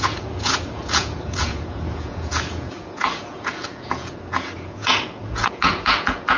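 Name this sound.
knife chopping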